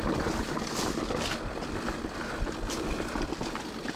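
Mountain bike ridden fast down a rough dirt singletrack: wind rushing over the camera microphone, with tyre rumble and a constant rattle and clatter from the bike over the rough ground, and a few sharper knocks along the way.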